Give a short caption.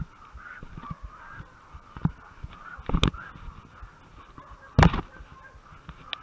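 Hurried footsteps crashing through leaf litter and brush, with sharp knocks and bumps against the body-worn camera.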